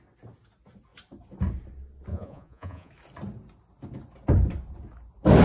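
Knocks and clunks of .22 rimfire cartridges, ammunition boxes and a rifle magazine being handled on a shooting bench. Near the end comes a single loud, sharp gunshot, the loudest thing here, with an echoing tail, from another shooter on the range.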